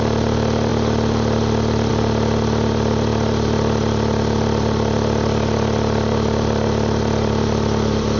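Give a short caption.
Motorcycle engine running at a steady road speed, with wind and road noise.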